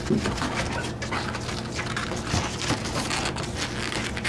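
Latex twisting balloons, a long white 160 tied to a small yellow balloon, being handled and rubbed by hand, giving scattered short squeaks and crinkly rubbing noises.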